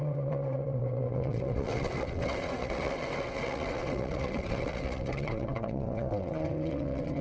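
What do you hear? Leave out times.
In-car sound of a Mazda Miata race car's four-cylinder engine at racing speed, its pitch climbing through the gears and falling back.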